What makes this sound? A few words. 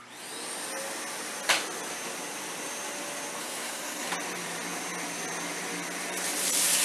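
vacuum cleaner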